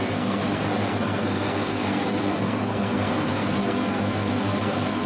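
Large-format inkjet banner printer running: the print-head carriage sweeping back and forth over a steady machine hum and whir. The hiss dips briefly twice, about three seconds apart.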